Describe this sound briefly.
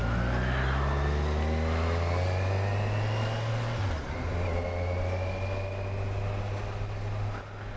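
Motorcycle engine running under way.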